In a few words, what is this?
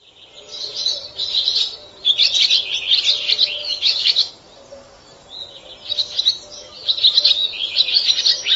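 birds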